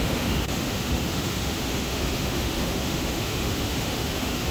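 Waterfall and whitewater cascade rushing steadily close by: an even, unbroken wash of falling water.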